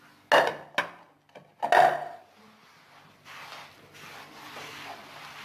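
Three sharp knocks of a ceramic bowl against a glazed clay dish and the counter as wheat bran is tipped out of it and the bowl is set down. After that comes a soft rustling in waves: hands rubbing the dry bran and flour mixture in the clay dish.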